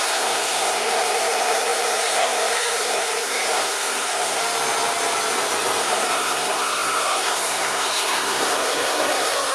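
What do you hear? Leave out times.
Bark being knocked and scraped off a log with a hand tool.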